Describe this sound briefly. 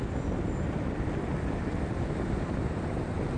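Steady wind rush and buffeting on the microphone of a camera mounted outside a car at highway speed, mixed with tyre noise on a concrete road surface.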